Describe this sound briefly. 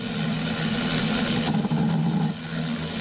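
Cordless electric ratchet spinning out a 17 mm starter mounting bolt that has already been broken loose, its motor running with a steady hum.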